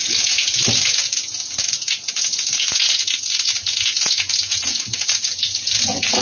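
Cumin seeds sizzling and spluttering in hot oil in a metal kadai, a dense, steady crackle of tiny pops: the oil is hot enough for tempering (tadka).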